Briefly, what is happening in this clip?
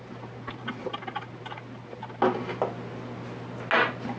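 Metal clinks and knocks from a hand tool and bolts inside an acoustic guitar body as the neck is bolted on through the soundhole: about six sharp hits with lighter ticking between them. A steady low hum runs underneath.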